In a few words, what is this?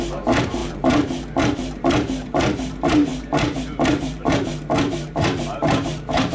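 stationary engine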